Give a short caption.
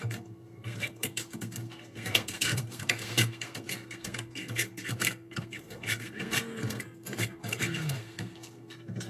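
Hands working inside an opened Radiotekhnika U-101 stereo amplifier's metal chassis: irregular clicks, taps and clatter of tools and metal parts.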